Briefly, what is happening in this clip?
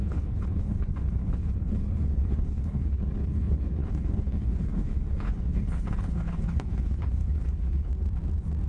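Steady low rumble of an Airbus A321's cabin as the airliner taxis on the ground after landing, its jet engines at idle and its wheels rolling.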